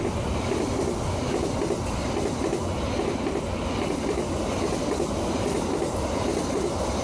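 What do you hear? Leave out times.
Diesel locomotive horn sounds two short blasts.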